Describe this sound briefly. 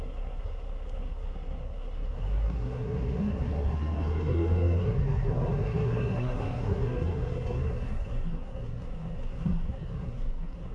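Cabin sound of an Isuzu Erga Mio CNG city bus: a steady low engine hum while the bus stands idling.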